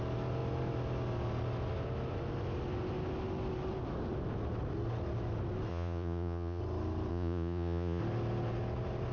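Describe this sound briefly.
Crate sprint car's V8 engine heard from on board at racing speed, its pitch dropping as the driver lifts into each corner and climbing again on the throttle down the straights, lap after lap.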